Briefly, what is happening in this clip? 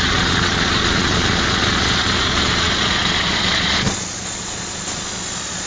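PyroLance ultra-high-pressure water-and-abrasive lance jetting into a brick wall: a loud, steady hiss of the cutting jet with a steady low hum underneath.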